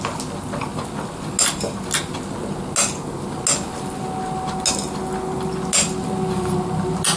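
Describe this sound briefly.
A person eating curry and rice with a metal spoon from a ceramic bowl.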